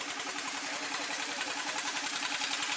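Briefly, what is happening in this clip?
An engine running steadily, with a constant hum over a fast, even pulsing.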